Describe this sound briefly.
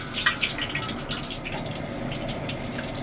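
Breaded chicken pieces deep-frying in a wok of hot oil, sizzling with many small crackles.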